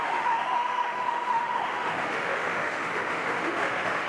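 Audience applauding steadily, with a thin steady tone underneath for the first two seconds.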